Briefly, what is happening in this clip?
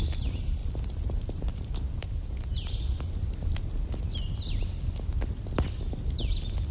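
Wood fire in a fireplace crackling over a low steady rumble, with sharp pops scattered through.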